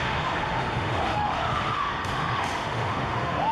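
Steady echoing din of a busy indoor volleyball hall: many voices blended together, with volleyballs smacking on hands and the hardwood floor, including two sharp knocks about two and two and a half seconds in.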